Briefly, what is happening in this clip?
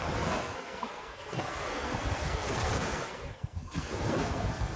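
Small waves washing up on a sandy beach, surging in several times, with wind gusting on the microphone.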